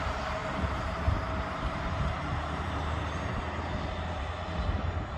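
Steady distant jet noise from the Cirrus SF50 Vision Jet's single turbofan engine, with wind buffeting the microphone as a low rumble.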